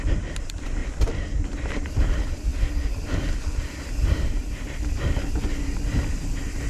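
Nukeproof Scout 275 hardtail mountain bike riding fast down a dirt forest trail. A steady rush of wind and tyre noise with a heavy low rumble, and sharp rattles and clicks from the bike over bumps.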